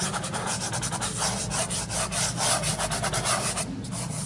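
Fingertip rubbing soft pastel into the paper in quick, repeated scratchy strokes, blending and softening the edges of the clouds.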